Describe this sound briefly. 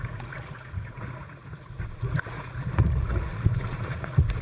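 Whitewater rapids rushing and splashing around a kayak, heard from a camera mounted on the kayak's deck that is hit by spray. It is a loud, uneven rushing with a deep rumble and scattered knocks and splashes as the boat runs the rapids.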